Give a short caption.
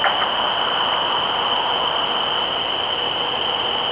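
Steady night chorus of crickets and other insects, a constant high buzz.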